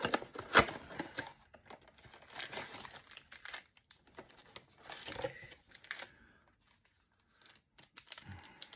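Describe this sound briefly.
Cardboard trading-card blaster box being torn and pulled open and its foil packs handled, crackling and crinkling.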